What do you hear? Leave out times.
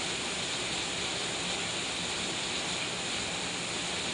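Heavy rain pouring steadily onto a sheet roof overhead and onto broad banana and coconut palm leaves, with runoff streaming off the roof edge.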